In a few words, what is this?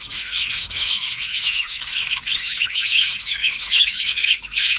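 budgerigar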